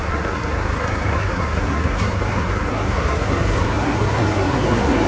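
A car engine idling steadily, a low even hum. A faint steady tone joins it about three and a half seconds in.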